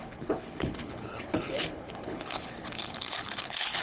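Trading cards being handled over a table: scattered taps and slides of card stock, one firmer tap about a second in, then a denser run of rustling over the last second or so.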